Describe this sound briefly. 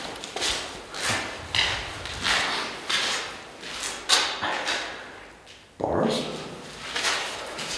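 Footsteps and scuffs of someone walking on gritty concrete floors and stone stairs, irregular.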